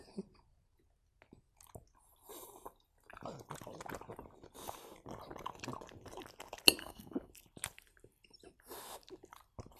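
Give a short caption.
French bulldog chewing and crunching pieces of fruit and broccoli in uneven bouts.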